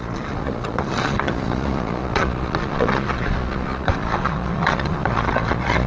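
Cardboard oil-filter box being opened and handled: a scatter of sharp ticks and rustles as the new filter is worked out of the box. A low steady hum comes in about two and a half seconds in.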